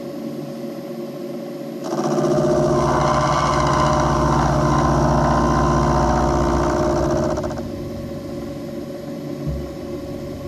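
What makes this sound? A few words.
milling machine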